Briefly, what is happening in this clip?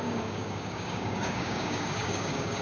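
A large tanker truck driving past close by: steady engine and road noise.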